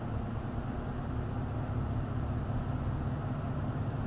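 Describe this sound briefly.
Car being driven at about 25 mph, heard from inside the cabin: a steady low rumble of engine and road noise that rises and falls a little with speed.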